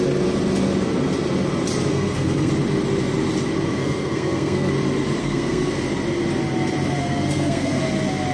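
Interior running noise of an elevated light-rail car: a steady rumble and hum, with a motor whine that falls in pitch over the last few seconds.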